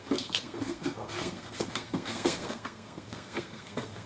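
A quiet, irregular run of small rustles and clicks from objects being handled at a desk.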